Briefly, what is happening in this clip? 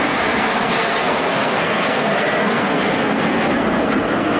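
A formation of Canadair NF-5 jet fighters, each with two General Electric J85 turbojets, flying past.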